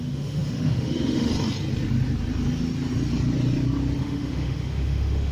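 Transformer soldering gun (Cooper Tools, 120 V) fitted with a cutter tip, giving a low buzzing hum while its hot tip melts through soft plastic.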